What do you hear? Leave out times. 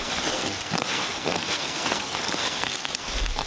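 Leafy plants rustling and crackling close by as their leaves and stems are handled and picked: a dense, uneven run of small crackles and snaps.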